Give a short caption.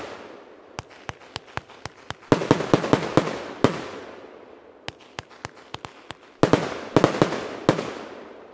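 25 mm Evolution Firework NOVA compound firework cake firing shot after shot.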